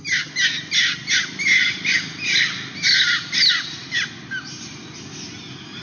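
Macaque giving a rapid series of about a dozen short, shrill squealing calls during mating, which stop about four and a half seconds in.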